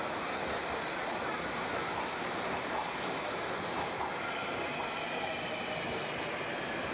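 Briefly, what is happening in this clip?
London Underground Northern Line train (1995 Tube Stock) running into the platform and braking to a stop.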